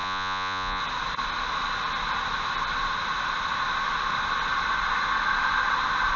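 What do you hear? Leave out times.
Steady road noise of a car driving at about 60–70 km/h, heard from inside the cabin through a dashcam microphone: an even tyre-and-wind rush.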